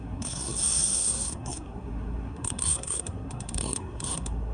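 Fishing reel clicking with a ratchet-like sound as a hooked fish is played in, with a short hiss early and a run of quick clicks in the second half.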